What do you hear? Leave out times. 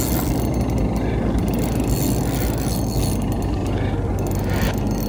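Spinning reel being cranked while a walleye is reeled in against a bent rod, over a steady low hum.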